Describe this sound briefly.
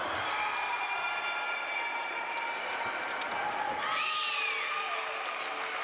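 Hubbub of many voices echoing in a fencing hall, with fencers' feet tapping and stamping on the piste.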